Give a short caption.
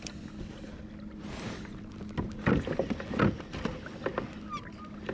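Scattered knocks and rattles of fishing gear being handled aboard a kayak.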